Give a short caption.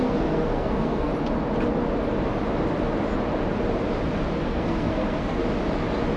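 Steady rushing drone of a ferry under way, heard from its open deck: engine and wind noise with a faint low hum held throughout.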